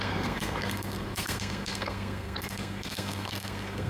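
Foil wrapper of a protein bar crinkling in the hand: faint, irregular crackles, with a couple of sharper ones near the end.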